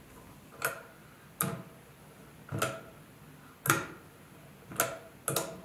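Sharp clicks from the mechanism of a MetMo Driver, a brass-and-steel ratcheting screwdriver, as its side arm is swung round to drive a screw. There are about nine clicks at uneven spacing, roughly one a second, with two close together near the end.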